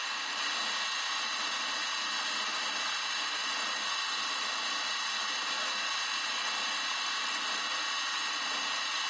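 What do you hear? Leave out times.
Grizzly G0704 benchtop milling machine running steadily with a steady high whine, its small end mill taking light cuts from a metal part that is fed in by hand.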